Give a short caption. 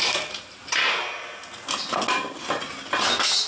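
A mountain bike being kicked and knocked over: a series of sharp metallic clanks and rattles, about six hits, several with a brief ringing.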